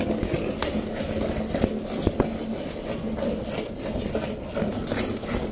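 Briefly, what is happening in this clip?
Cow being milked by hand.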